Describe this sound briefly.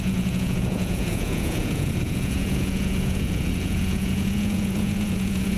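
Brushless motors and propellers of a TBS Discovery quadcopter in flight, heard close up from on board as a loud, steady whine over a hiss of rushing air. The pitch shifts as the motor speeds change.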